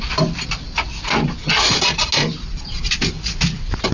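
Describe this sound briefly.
Ceramic wall tiles being handled and set with a trowel in mortar: scattered sharp clicks and knocks of tile and tool.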